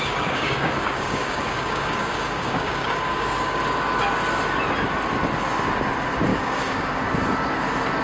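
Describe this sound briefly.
A slow shunting train of locomotives and wagons rolling past, the wheels clicking over the rail joints.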